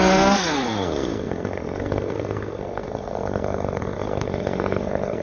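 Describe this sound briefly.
STIHL chainsaw cutting into a cedar stump.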